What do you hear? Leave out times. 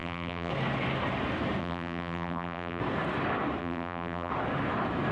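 Jet airliner's engines passing, a steady rushing noise with a thin whine that glides slightly down in pitch.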